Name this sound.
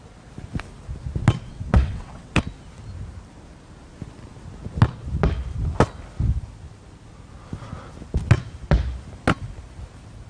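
volleyball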